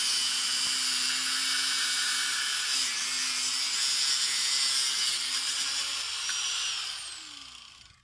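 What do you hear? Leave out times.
Electric angle grinder with a cutting disc slicing a tab off a car seat's stock metal rail: the motor runs steadily under load with a loud, high cutting hiss.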